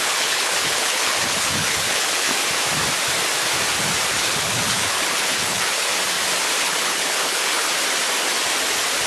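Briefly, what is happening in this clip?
Steady rush of waterfall water, growing gradually louder with some low rumble.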